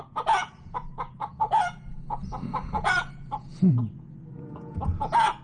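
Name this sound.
chicken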